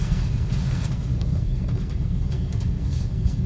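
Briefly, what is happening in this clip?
Subway car's sliding doors opening at a station stop.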